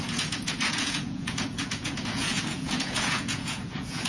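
Irregular light clicks, taps and creaks of hard plastic as hands grip and tug at the sealed top panel of an iMac G3's case, over a steady low hum.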